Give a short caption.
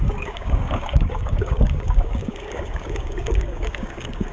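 Water heard through an underwater action camera: steady churning and gurgling with irregular knocks and thumps, over a faint, steady high whine.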